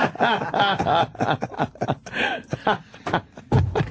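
Men laughing and snickering in short, broken fits.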